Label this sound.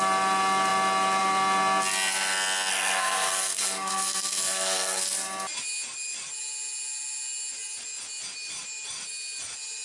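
jointer-planer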